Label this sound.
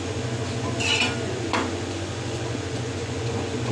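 spatula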